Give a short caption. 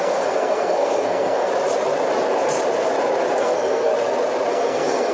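A steady, even rushing noise holding at one level throughout.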